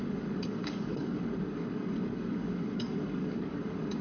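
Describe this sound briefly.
Steel kitchen knives clinking and knocking as they are handled.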